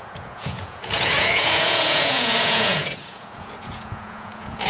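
Power drill running a bit through a bolt hole in a painted steel truck frame, cleaning paint out of the hole. It runs for about two seconds, winding down in pitch as it stops, then starts up again near the end.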